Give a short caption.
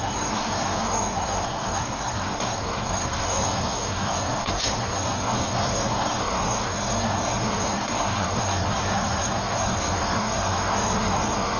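Insect chirping steadily outdoors.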